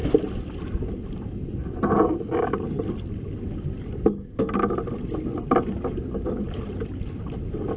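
Steady low rumble of wind and water against a drifting boat's hull, with a few sharp knocks on deck about half a second in and again in the middle.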